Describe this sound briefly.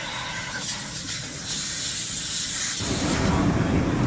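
Steady hissing ambient noise of a carrier hangar bay, with faint thin whistling tones.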